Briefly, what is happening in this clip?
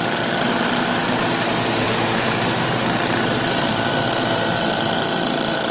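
Petrol engine of a commercial walk-behind lawn mower running steadily while its blades mulch fallen leaves.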